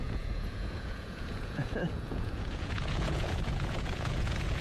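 Strong gusting wind buffeting a tent's fabric walls, heard from inside, with heavy wind rumble on the microphone.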